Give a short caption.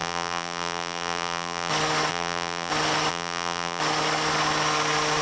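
Small two-stroke engine of a bambino go-kart, heard onboard, revving under load through a lap.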